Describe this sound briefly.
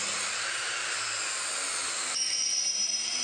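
Eibenstock EBS 1802 1800 W concrete grinder, first heard in a few short bursts.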